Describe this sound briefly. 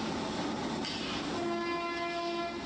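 Busy street-kitchen cooking noise.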